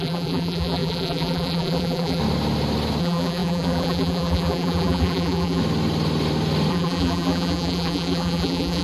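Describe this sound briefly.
Single-engine light aircraft's piston engine and propeller running at takeoff power, heard from inside the cabin.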